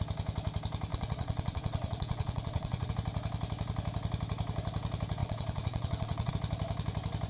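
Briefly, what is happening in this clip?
Single-cylinder diesel engine of a công nông two-axle-drive farm tractor running steadily under load, pulling a trailer piled with rubber-tree stumps. It gives a rapid, even thudding that grows a little louder as the tractor comes closer.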